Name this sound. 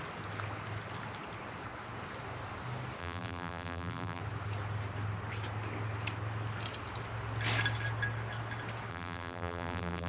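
insect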